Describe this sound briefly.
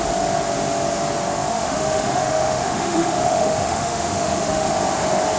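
Mercedes-Benz E55 AMG Kompressor's supercharged V8 idling steadily through a muffler-delete, catless exhaust, a steady drone with a constant high whine above it. The sound echoes in an underground car park.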